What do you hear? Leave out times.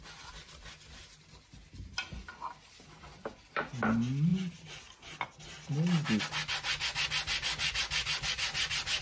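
Hand-sanding a small wooden card-case part.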